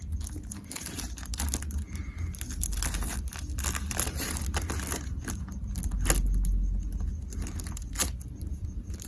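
Scissors cutting open a clear plastic sleeve, the plastic crinkling and tearing, with irregular sharp snips and crackles throughout.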